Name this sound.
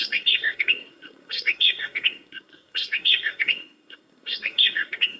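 bulbul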